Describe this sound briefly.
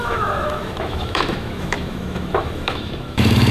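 Small motorcycle engine running as the bike rides past close by.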